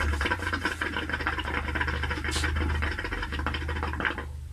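Water bubbling in a homemade hookah built from a glass liquor bottle as a long draw is pulled through the hose. The bubbling goes on for about four and a half seconds, then stops.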